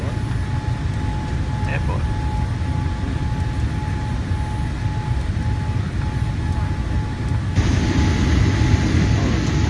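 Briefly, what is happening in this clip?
Jet airliner cabin noise, a Boeing 787: a loud steady rumble of engines and rushing air with a faint steady whine.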